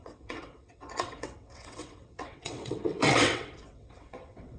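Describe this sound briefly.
Steel pliers clinking and scraping on a small electric water heater tank while twisting its screw-in heating element loose.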